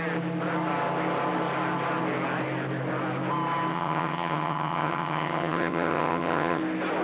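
CB radio receiver on AM channel 6 with several distant stations keyed up at once: garbled, overlapping voices under steady heterodyne whistles. The low tones shift a couple of times, and a higher whistle comes in near the middle and stops again.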